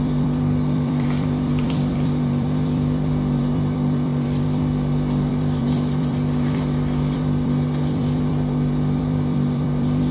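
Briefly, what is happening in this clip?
A steady low hum.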